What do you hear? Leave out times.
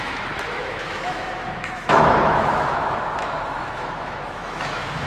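Ice hockey play in an indoor rink.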